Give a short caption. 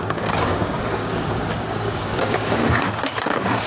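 Skateboard wheels rolling over rough asphalt, with several sharp clacks of the board and trucks hitting the ground.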